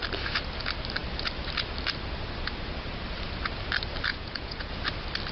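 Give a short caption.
Fisher chewing and tearing at a beaver carcass.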